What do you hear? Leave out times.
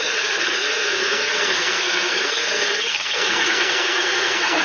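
Small 10.8-volt cordless drill driving a hole saw: a few knocks.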